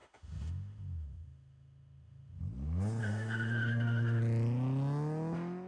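Car engine revving, then accelerating with its pitch climbing steadily, with a wavering tyre squeal partway through. It starts with a few clicks and fades out near the end.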